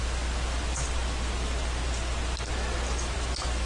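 A few faint, scattered computer keyboard key clicks over a low, steady hum.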